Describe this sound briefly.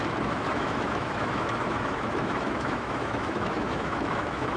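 Steady rain falling, an even hiss with scattered ticks of single drops.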